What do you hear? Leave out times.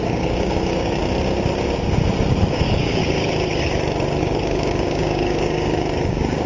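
Go-kart engine heard on board while lapping, running steadily with its pitch rising and falling again and again as the throttle is opened and eased through the corners.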